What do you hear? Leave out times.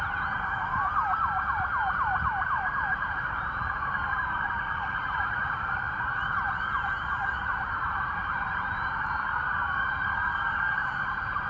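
Many police car sirens sounding at once, their wailing and yelping tones overlapping and rising and falling without a break.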